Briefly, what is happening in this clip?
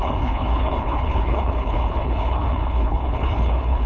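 Motorcycle ride.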